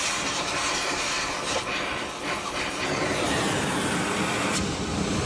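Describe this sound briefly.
Oxy-fuel cutting torch running on a rusted, seized axle bracket bolt.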